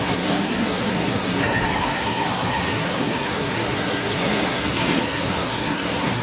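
Steady rain falling on a city street, with traffic running underneath. A faint short high tone sounds about one and a half seconds in and lasts about a second.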